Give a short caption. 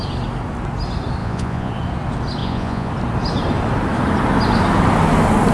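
Small birds chirping in quick, repeated short calls over a steady low hum of distant traffic.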